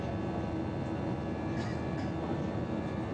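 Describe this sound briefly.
Passenger-jet cabin noise during the climb after takeoff: the wing-mounted jet engines running at climb power, a steady rushing noise with a low hum and a high whine held steady throughout.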